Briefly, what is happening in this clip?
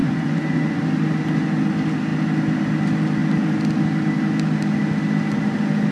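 Boeing 747-400 turbofan engines heard from inside the cabin during the climb after takeoff: a steady drone with several held humming tones over a rush of air.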